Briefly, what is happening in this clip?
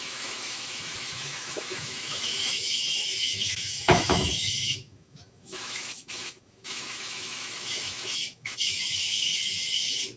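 Watery hiss of a pot of soup boiling on a gas stove, cutting in and out several times.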